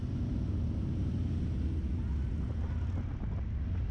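Harley-Davidson touring motorcycles' V-twin engines running steadily at low speed, a loud, low, even engine sound close to the rider's own bike.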